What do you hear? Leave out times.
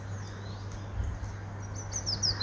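Songbird singing.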